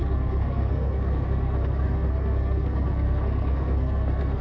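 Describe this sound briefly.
Scania R580's 16-litre V8 diesel idling steadily in neutral, heard from inside the cab as an even, deep drone.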